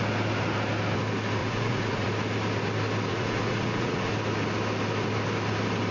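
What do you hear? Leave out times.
Steady, loud drone of a light aircraft's engine and propeller in cruise, heard inside the cabin: a low hum under a constant wash of engine and airflow noise.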